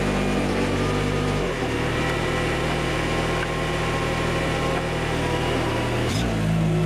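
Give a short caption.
Gehl 1620 mini skid steer's diesel engine running under work, its speed shifting several times.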